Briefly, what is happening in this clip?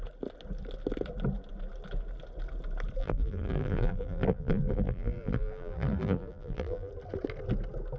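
Underwater sound heard through a camera's waterproof housing: a muffled low rumble of moving water, with scattered clicks and knocks throughout.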